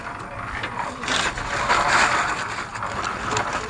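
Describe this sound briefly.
Grapevine leaves rustling and crackling as hands push through the foliage and pull grape clusters off the vine, right against the microphone, with irregular snaps and clicks.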